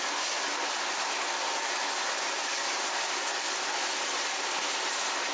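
Browned ground beef sizzling in a cast-iron skillet as it is stirred with a spatula: a steady crackling hiss with a few brief pops.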